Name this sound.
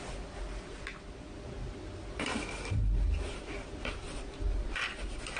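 tableware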